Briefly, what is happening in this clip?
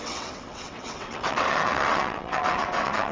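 Freight train of Freightliner Heavy Haul bogie hopper wagons rolling past close by.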